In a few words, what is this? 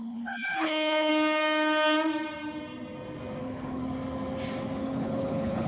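train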